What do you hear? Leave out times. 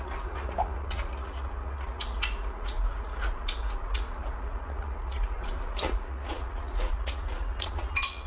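Close-miked eating of slippery wide liangpi noodles in chili oil: wet slurps, chewing and lip smacks with many small mouth clicks.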